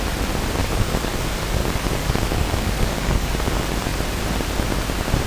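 Steady hiss of room tone and microphone noise with a thin, high-pitched steady tone on top, cutting off abruptly near the end.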